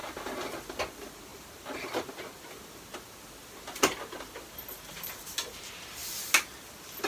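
Adjustment dials of a Singer adjustable dress form clicking as they are turned, with handling knocks against the form. The clicks come at irregular intervals, faint, with the sharpest one about three and a half seconds in.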